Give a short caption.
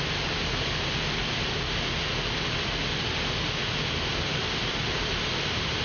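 Steady rushing of the churning propeller wash in a river cruise ship's wake, with the low, even hum of the ship's engine underneath.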